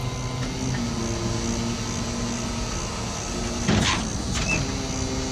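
Diesel rollback tow truck running steadily with its hydraulics working as the flatbed tilts down level under the loaded car, with a loud metallic clunk about three and a half seconds in and a smaller one just after.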